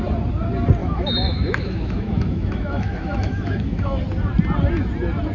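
Indistinct voices of players and coaches talking and calling out across a football practice field, over a steady low rumble, with a couple of sharp knocks about a second and one and a half seconds in.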